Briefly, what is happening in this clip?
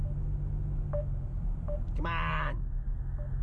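Steady low rumble of a car's engine and road noise heard inside the cabin.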